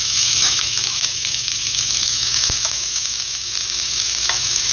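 Hot oil sizzling steadily in an electric skillet as tempering spices fry in it (mustard seeds, dals, green chillies), with scattered small sharp pops.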